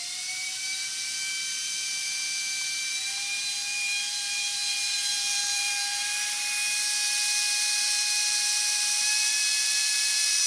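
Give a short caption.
Brushless CNC spindle motor driven by an ESC, spinning up in a speed ramp test.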